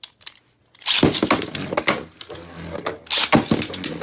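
Two Beyblade Burst spinning tops are launched into a plastic stadium about a second in. They skitter and clash, with a run of sharp collision clacks and the hardest strikes near the end.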